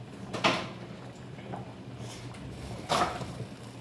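Kitchen clatter: a few short knocks and scrapes of cookware or cupboard being handled, spaced about a second apart.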